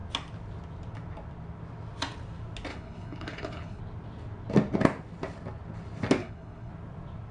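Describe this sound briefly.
Light clicks and knocks of measuring spoons and containers being handled on a kitchen counter while a teaspoon of sugar is measured out. There are a few scattered sharp taps.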